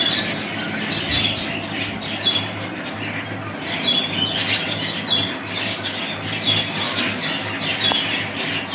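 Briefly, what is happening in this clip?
A group of caged budgerigars chattering: a continuous, busy mix of warbling chirps and squawks.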